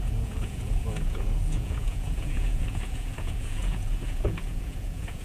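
Low, steady rumble inside a passenger train carriage rolling slowly alongside a station platform, with scattered clicks and knocks, the sharpest about four seconds in.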